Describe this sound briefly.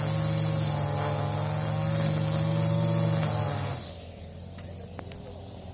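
Gas string trimmer running at high revs while edging grass along a concrete sidewalk, a steady buzzing drone that wavers a little in pitch.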